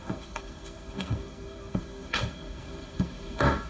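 A deck of tarot cards handled in the hands: a few sharp snaps and taps of the cards, the two loudest about two and a half and three and a half seconds in, over a faint steady hum.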